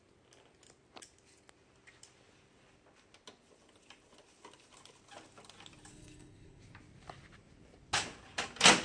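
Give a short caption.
Plastic covers and doors of an HP laser printer being handled and fitted back on: scattered sharp plastic clicks and knocks with quieter tapping between.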